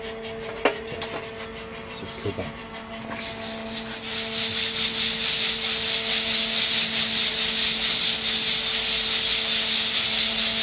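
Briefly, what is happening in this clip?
Freshly roasted coffee beans being shaken and tossed in a stainless mesh sieve to cool them quickly so they stop roasting from their own heat.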